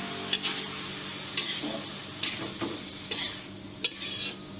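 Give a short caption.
A spatula stirring and scraping stir-fried tempe, tofu and vegetables in a wok.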